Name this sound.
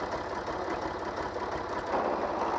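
tractor engine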